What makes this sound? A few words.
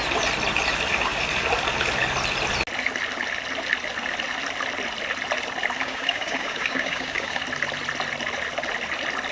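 running water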